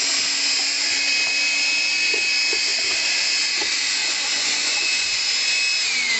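Milwaukee cordless handheld vacuum running steadily with a high motor whine and a rush of air as its crevice nozzle sucks out an air filter box. There are a few small ticks in the middle, and its pitch dips and recovers about five and a half seconds in.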